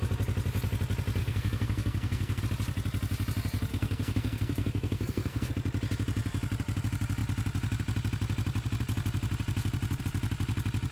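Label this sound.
motorcycle engine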